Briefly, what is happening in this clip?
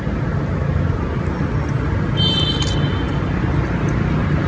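Steady low outdoor rumble.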